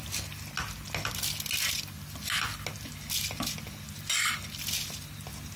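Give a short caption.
Scattered clinks and knocks of a steel bowl against the rim of an aluminium cooking pot as soaked basmati rice is tipped into boiling gravy.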